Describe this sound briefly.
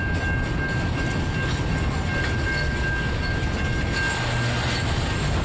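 Freight train of grain hopper wagons rolling past: a steady rumble of wheels on the rails, with a sustained high-pitched wheel squeal and fainter squealing tones that come and go.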